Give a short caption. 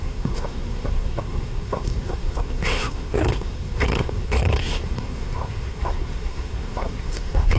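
Short rustles and taps close to the microphone, coming irregularly and often in pairs.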